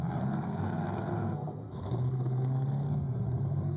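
Demolition derby car engines revving, rising and falling in pitch through the first second and a half, then running steadier.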